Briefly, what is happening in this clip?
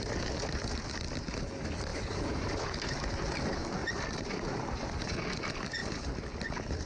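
Unpowered downhill mountain kart running fast over a loose gravel track: a continuous crunching rattle of stones under the wheels and shaking of the kart, with wind buffeting the microphone. No engine is heard.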